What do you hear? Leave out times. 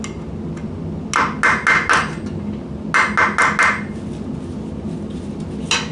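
Steel screwdriver tapping and levering the steel lock tabs over the cam timing-gear bolt heads on a Ford flathead V8, folding the tabs to lock the bolts.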